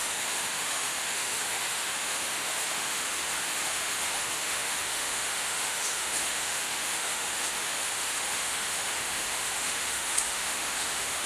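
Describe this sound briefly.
Steady hissing noise throughout, like rain on a surface.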